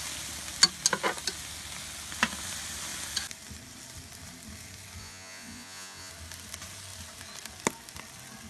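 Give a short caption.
Chicken drumsticks sizzling on a charcoal kettle grill: a steady hiss, with scattered sharp clicks of metal tongs against the grate.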